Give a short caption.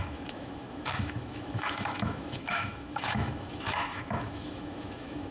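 Kitchen work.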